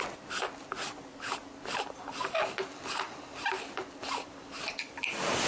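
Irregular clicks and scrapes as a PC water-cooling reservoir with a copper-plated brass top is handled and opened. About five seconds in, a louder rustling rush of a small microphone, hung from a belt loop, rubbing against clothing.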